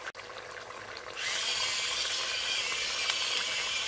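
Pepper mill grinding black pepper over the pot: a steady grinding hiss that starts suddenly about one and a half seconds in.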